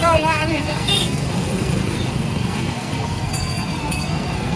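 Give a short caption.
Traffic jam: a steady rumble of idling and slow-moving engines, cut by repeated short vehicle-horn toots.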